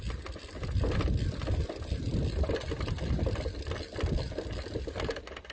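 Hand winder whirring with fast clicking as it winds the braided rubber motor of an old-time Wakefield rubber-powered model airplane. The whirring stops shortly before the end. Wind gusts buffet the microphone throughout.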